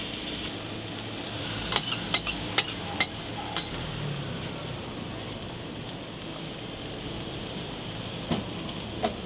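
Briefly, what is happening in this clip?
Longganisa burger patties sizzling on a flat-top steel griddle, a steady frying hiss.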